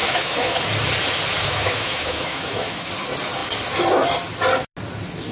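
Onions and spice paste sizzling in hot oil in an aluminium kadai while being stirred with a wooden spatula: the masala being fried down (bhuna). A few knocks of the spatula on the pan come late on, then the sound cuts off abruptly and returns fainter.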